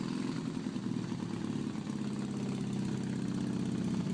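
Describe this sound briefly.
A 1929 BMW R62's side-valve flat-twin engine idling steadily.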